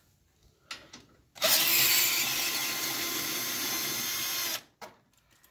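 Cordless drill spinning an 8 mm socket on an extension to back out a bolt. It runs steadily for about three seconds, loudest as it starts, with a few light clicks before and after.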